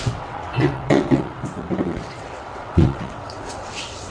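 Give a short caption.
Scattered knocks and clunks of objects being handled, with two sharper thumps.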